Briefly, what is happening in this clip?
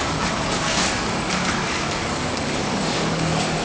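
Steady rushing noise with a few short, faint knocks scattered through.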